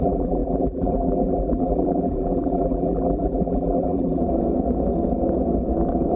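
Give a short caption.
Steady low rumble of wind and tyre noise picked up by a camera riding along on a bicycle, with a few brief knocks from bumps in the trail.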